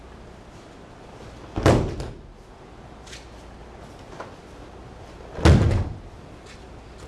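Two heavy thumps of a person being thrown and landing in a breakfall on a padded dojo mat, about two seconds in and again near the end.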